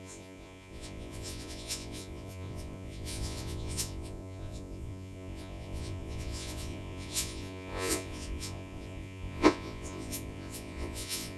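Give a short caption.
Plastic parts of a Lego Technic V8 engine model clicking and rattling as it is handled and turned by hand.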